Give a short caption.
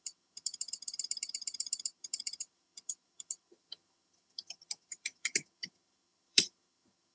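Computer keyboard and mouse clicks.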